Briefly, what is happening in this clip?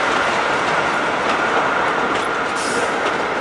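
Heritage passenger train passing slowly at close range.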